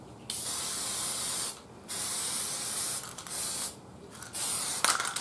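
Urethane lacquer being sprayed on: a hissing spray in four bursts, two of about a second each followed by two shorter ones.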